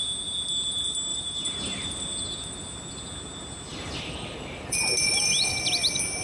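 High, sustained chime tones ringing steadily, switching to a new, lower set of ringing tones about four and a half seconds in. A few short bird chirps come just after the change.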